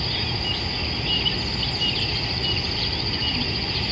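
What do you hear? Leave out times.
Savanna ambience.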